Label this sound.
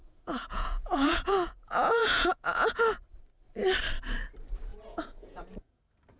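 woman's voice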